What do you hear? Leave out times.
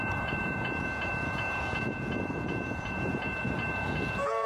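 Railway level crossing bells ringing continuously in rapid strokes.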